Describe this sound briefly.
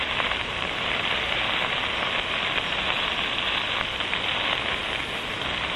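Chunks of hot-link sausage sizzling as they fry in hot oil in a pan.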